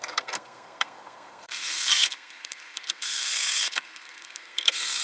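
Cordless drill/driver running in three short bursts, each with a faint motor whine, driving in the screws that secure the radio display in the dash.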